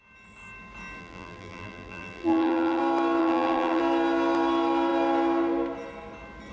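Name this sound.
train horn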